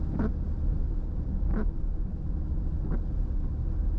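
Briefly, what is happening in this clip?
Car driving on a wet road heard from inside the cabin.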